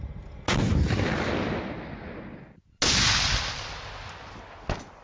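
Heavy cannon fire from a Piranha armoured vehicle's turret gun and rounds exploding on target: a loud blast about half a second in that rolls away over about two seconds, a second loud blast about two and a half seconds in with a long rolling decay, and a smaller sharp crack near the end.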